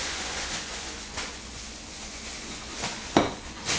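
A few faint knocks and clicks over quiet room noise, the sharpest about three and a half seconds in: a dog shifting on a tile floor with a wooden block in its mouth.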